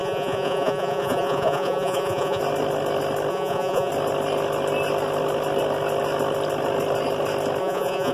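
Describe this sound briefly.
Aquarium sponge filter and its air pump running: a steady hum with continuous water bubbling.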